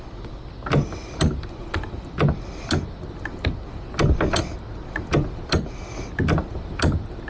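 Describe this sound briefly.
Hand-cranked hose reel on a battery sprayer cart being wound in.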